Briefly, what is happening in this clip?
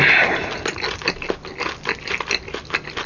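Close-miked eating sounds: wet chewing and crunching of spicy kimchi stew with rice, with many small mouth clicks and smacks.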